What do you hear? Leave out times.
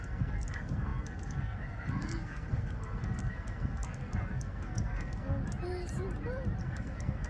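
A large mixed flock of snow geese and Canada geese calling, a continuous chorus of many overlapping honks.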